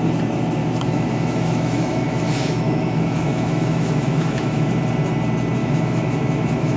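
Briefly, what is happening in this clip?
A steady low machine hum with several even tones. A few faint sharp clicks come through it as small scissors cut into the leathery eggshells.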